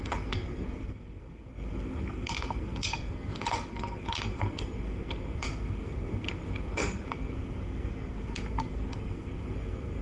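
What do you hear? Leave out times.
Scattered sharp metal clicks and taps as transmission gears, shafts and shift parts are fitted by hand into the aluminium crankcase of a Honda CR85R two-stroke engine.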